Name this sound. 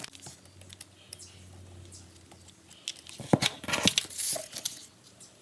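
cardboard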